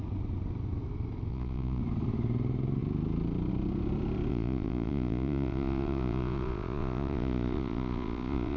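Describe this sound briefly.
Suzuki DR-Z400SM single-cylinder engine running on the road under a rush of riding wind.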